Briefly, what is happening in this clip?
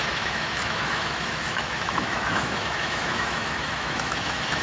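Diesel locomotive idling at a distance, a steady rumble with a few faint ticks.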